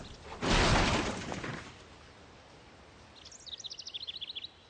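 A car crashing down a steep hillside: a loud, noisy smash about half a second in that dies away over about a second. Near the end a bird gives a quick run of about a dozen high chirps lasting about a second.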